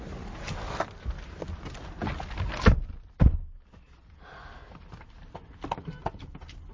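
Car doors being handled as people get into a saloon car: scattered clicks and knocks, with two heavy door thumps about three seconds in.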